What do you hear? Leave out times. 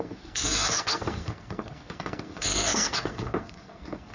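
Cordless drill driving roofing screws through corrugated steel roof sheeting into the frame.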